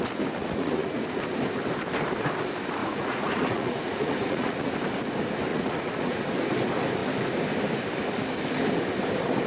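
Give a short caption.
Steam-hauled passenger carriages rolling slowly over curved track and pointwork: continuous wheel-on-rail running noise with occasional clicks over rail joints and a wheel squeal.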